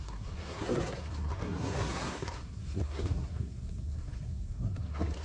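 Small boat under way on the water: a steady low drone beneath rushes of water and wind noise that swell and fade about once a second.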